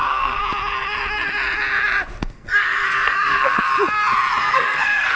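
Loud, sustained screaming in two long stretches, broken by a short pause about two and a half seconds in.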